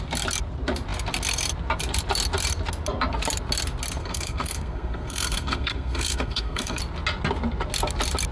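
Hand ratchet clicking in quick runs of strokes with short pauses between, as clutch pressure plate bolts are snugged down onto the flywheel a little at a time.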